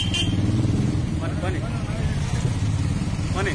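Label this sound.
motorcycle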